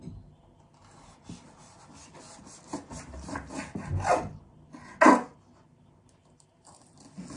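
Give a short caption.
Chef's knife slicing a bell pepper into strips on a wooden cutting board: irregular sharp knocks of the blade against the board, with softer scraping between the cuts and a few short pauses.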